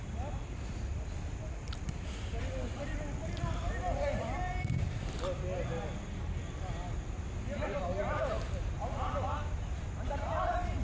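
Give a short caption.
Football kicked during a five-a-side game on artificial turf: two sharp knocks.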